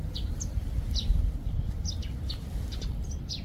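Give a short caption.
Small birds chirping.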